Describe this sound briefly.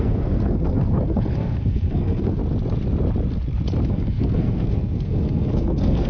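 Wind buffeting the microphone of a moving camera, a loud steady rumble, with scattered short knocks and rattles throughout.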